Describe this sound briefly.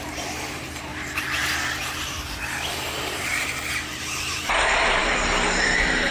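Radio-controlled cars running on a track, their motors and tyres making a continuous whirring noise that swells and fades as they pass.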